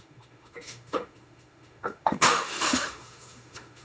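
Kitchenware being handled: a few light knocks, then a louder clatter about two and a half seconds in.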